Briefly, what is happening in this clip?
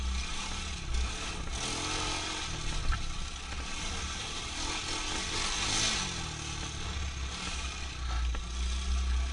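Quad bike (ATV) engine running under way.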